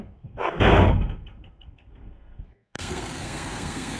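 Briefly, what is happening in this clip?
A few knocks and thumps.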